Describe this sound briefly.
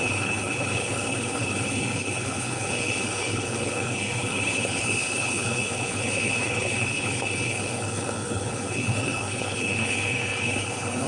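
Stainless-steel colloid mill running steadily while grinding tiger nuts into milk, with the slurry pouring from its return pipe back into the hopper. The sound is a constant high whine over a low hum.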